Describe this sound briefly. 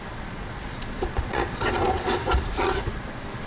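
Chef's knife slicing through a block of tofu and meeting a wooden cutting board.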